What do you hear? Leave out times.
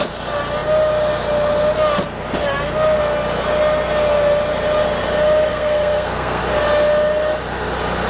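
Walker riding mower's engine running at idle.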